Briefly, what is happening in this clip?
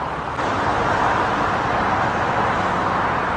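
Steady rush of road traffic ambience.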